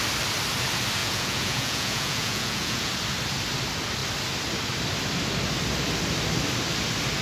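Heavy rain falling steadily: a dense, even hiss with no let-up.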